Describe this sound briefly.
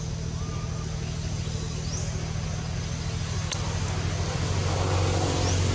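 A steady low engine hum runs throughout.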